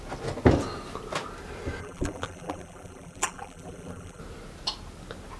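A few sparse light knocks and clicks, about five spread over several seconds, as a heavy rock sculpture with cut-tin puffin figures is handled and set on a small table.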